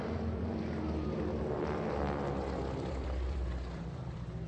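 North American Harvard trainers' Pratt & Whitney R-1340 radial engines and propellers droning steadily overhead, easing off a little near the end.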